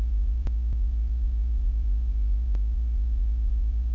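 Steady electrical mains hum, with faint computer mouse clicks: two close together about a second in and one more near three seconds in.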